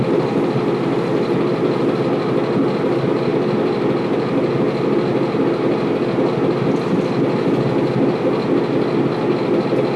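Steady low rumbling background noise that stays even throughout, with no distinct events.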